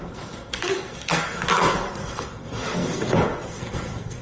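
A cardboard box being opened and its packaging handled by hand: rustling and scraping with a few sharp knocks, the loudest a little over three seconds in.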